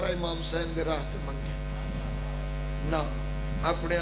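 Steady electrical mains hum in the microphone and sound system, with a man's voice heard briefly in the first second and again near the end.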